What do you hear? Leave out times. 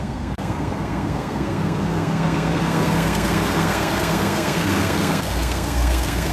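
Pork and vegetable stew simmering in a pan on an induction cooktop: a steady bubbling hiss.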